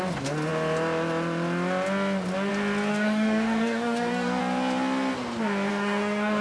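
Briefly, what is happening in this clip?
Peugeot 106 rally car's four-cylinder engine heard from inside the cabin, driven hard. The engine note climbs steadily.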